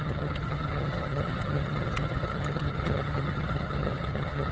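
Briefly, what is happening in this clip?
Motorcycle engine running steadily at road speed under a rush of wind noise, slowly getting louder.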